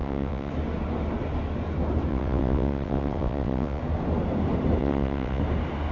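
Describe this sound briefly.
LCAC air-cushion landing craft (hovercraft) running ashore on the beach: a steady, deep rumble with a rushing noise from its engines, lift fans and propellers, with no breaks or changes in pitch.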